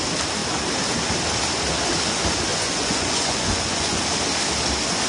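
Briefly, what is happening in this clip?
Swimmers sprinting in a pool, a steady churning splash of water from their arm strokes and kicks.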